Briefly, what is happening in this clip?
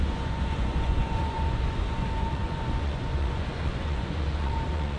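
Triple Mercury 450R supercharged V8 outboards running at low speed as the boat passes, a steady low drone with a thin high whine that comes and goes.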